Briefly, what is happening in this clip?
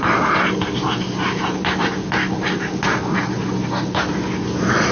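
Chalk writing on a blackboard: faint scattered taps and short scratches of the chalk against the board.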